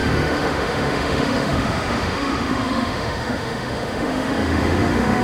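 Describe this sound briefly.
Yamaha ATV engine running while riding.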